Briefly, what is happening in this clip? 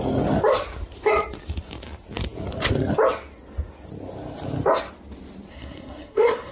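A sleeping flat-faced dog dreaming: several rounds of heavy, laboured breaths, each broken by short muffled woofs.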